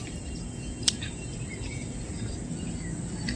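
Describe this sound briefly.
People chewing and eating pizza: short, irregular clicks and smacks of eating over a steady outdoor background with bird chirps and insects.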